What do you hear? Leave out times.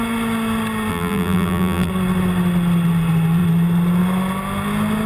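Sports motorcycle engine heard from an onboard camera at track speed.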